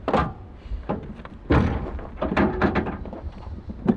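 A few knocks and thumps from handling a crash-damaged car door while rummaging in its dented door pocket, the loudest about a third of a second and under two seconds in.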